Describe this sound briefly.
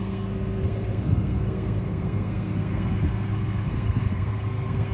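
Freightliner M2 tow truck's engine idling steadily.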